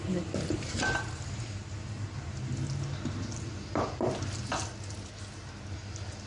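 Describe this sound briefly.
Wooden spatula scraping and knocking as cooked okra and potato are served into a glazed ceramic bowl, with a string of short sharp taps.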